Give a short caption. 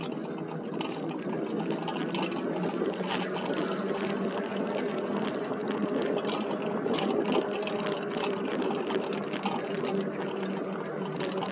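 Electric bike moving along a road: a steady low motor hum under an even rushing noise of tyres and air, with many small rattling ticks throughout.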